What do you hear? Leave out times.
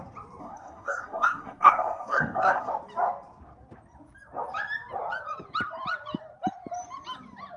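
A litter of Samoyed puppies yipping, whining and barking, many short high-pitched calls overlapping one another, with a few brief lulls.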